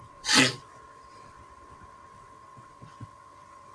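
A person sneezing once, a short loud burst about half a second in, over a faint steady whine in the recording.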